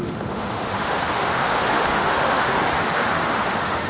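Audience applauding, building to a peak about halfway and then dying down.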